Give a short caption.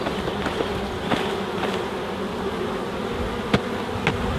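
Honeybees buzzing in a steady hum around an open nuc box after being shaken off a frame.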